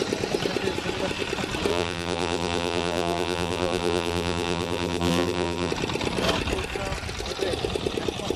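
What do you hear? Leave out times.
Small stationary engine of a sugarcane juice machine running steadily with a rapid, even knocking beat, with voices talking over it.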